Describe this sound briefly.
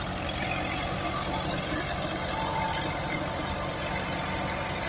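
Fiat 640 tractor's diesel engine running steadily at work, powering a tractor-driven thresher, with the thresher's drum adding a steady whirring rush.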